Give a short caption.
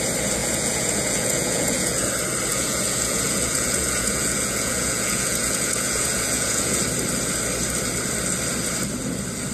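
Steady rain falling: an even, unbroken hiss of many drops.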